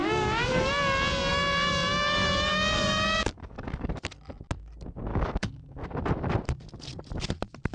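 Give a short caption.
FPV quadcopter's motors and propellers whining through its onboard camera; the whine dips.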